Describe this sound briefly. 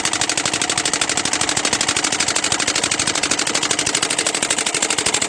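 A boat's engine running steadily, with a fast, even knocking beat.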